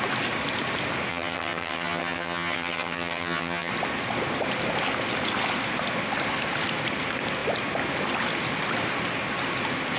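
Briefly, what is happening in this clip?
Pool water splashing and lapping as a swimmer standing in the water sweeps her arms through freestyle strokes and breathes out into the water, with many small splashes scattered over a steady wash.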